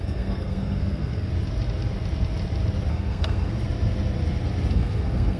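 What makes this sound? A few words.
car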